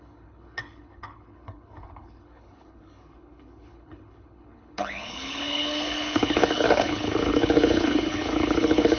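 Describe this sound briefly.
A few light knocks.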